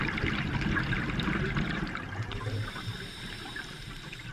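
Scuba diver's exhaled breath bubbling out of a regulator, heard underwater, louder in the first half and fading toward the end.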